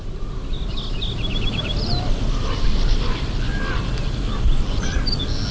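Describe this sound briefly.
Wild birds chirping and calling.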